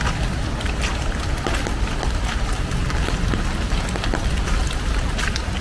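Light rain: scattered raindrops tapping irregularly on an umbrella overhead, two sharper taps about two seconds in, over a steady low noise of footsteps along a leaf-covered woodland path.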